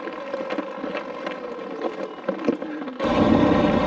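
Talaria Sting electric dirt bike rolling along a gravel road with a faint steady motor whine and small crunches from the tyres. About three seconds in, the sound abruptly turns louder, to the rumble of wind and tyres on a dirt road at riding speed.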